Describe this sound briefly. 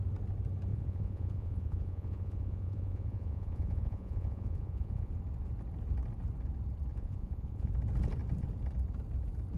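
Car driving along a lane, heard from the vehicle: a steady low rumble of engine and tyres.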